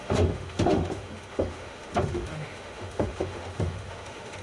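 Irregular metal clunks and knocks as the carrier and ring gear of a Chrysler 9.25 rear differential are rocked and worked by hand in the axle housing. Steady rain hisses in the background.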